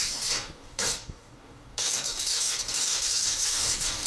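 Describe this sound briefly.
Wire-feed welder arc crackling as steel bar is welded into the car body.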